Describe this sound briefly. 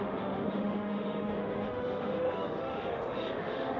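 A pack of NASCAR stock-car V8 engines racing around the track.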